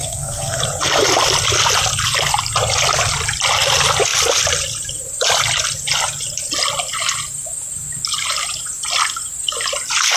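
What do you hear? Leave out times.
Hands sloshing and splashing through shallow muddy water, with irregular small splashes and trickles as the mud is felt through for fish.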